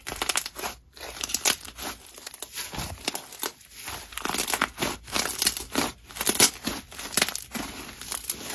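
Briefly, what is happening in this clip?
Textured clay fizz slime with foam chunks being stretched, folded and squeezed by hand, giving dense, irregular sticky crackles and pops.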